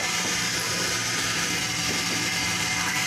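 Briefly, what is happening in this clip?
Benchtop mini mill's spindle running steadily with a high whine while drilling an aluminium block, with a few faint ticks along the way.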